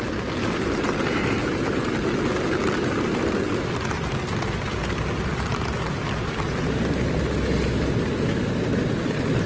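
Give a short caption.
A steady, loud rushing noise with no clear tone or rhythm.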